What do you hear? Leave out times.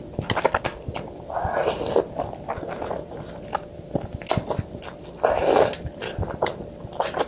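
A child eating black bean noodles (jjajangmyeon), close-miked: slurping noodles in a few short bursts and chewing, with scattered sharp clicks.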